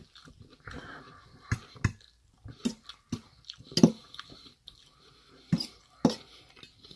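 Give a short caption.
Close-miked chewing of a tofu curry dish.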